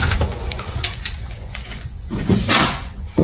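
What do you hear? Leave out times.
Irregular knocks, scrapes and rubbing from hand work on a fibreglass boat hull.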